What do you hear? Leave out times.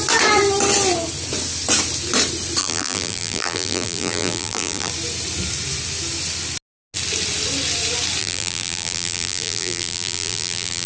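Potatoes and green beans frying in a kadai: a steady sizzle.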